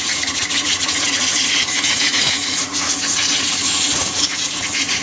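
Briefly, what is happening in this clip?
Steady hiss over a constant machine hum.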